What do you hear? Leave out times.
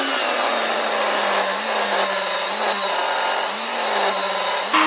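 Woodworking machines running, in a string of short cuts with a steady motor hum.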